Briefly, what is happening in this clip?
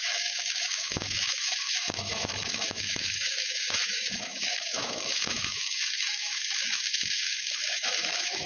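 Manual metal arc (stick) welding arc on mild steel plates, with a steady crackling hiss as a weld bead is laid along a butt joint.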